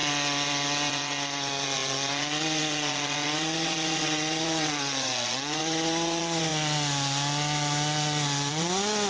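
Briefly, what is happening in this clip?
Farmertec Holzfforma G660 two-stroke chainsaw with a 36-inch bar running at full throttle as it cuts through a big log of dry hardwood.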